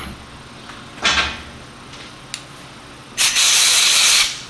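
Compressed-air blow gun blasting for about a second near the end, blowing off the freshly threaded steel stud in the lathe chuck. A shorter, fainter burst of noise comes about a second in.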